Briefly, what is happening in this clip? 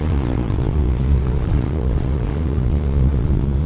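The twin Pratt & Whitney R-1830 radial engines of a Consolidated PBY Catalina flying boat running at taxiing power on the water, a steady drone.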